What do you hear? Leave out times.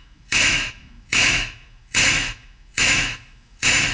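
A steel hammer tapping a laminated Japanese plane blade held on the edge of a small steel anvil.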